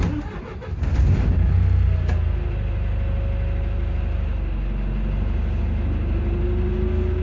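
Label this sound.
bus engine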